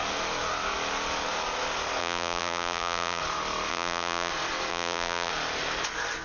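Angle grinder running steadily, grinding out a bolt at the rim joist; it cuts off near the end.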